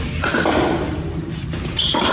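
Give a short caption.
Pickleball rally: paddles hitting the hollow plastic ball with sharp pops, several in quick succession.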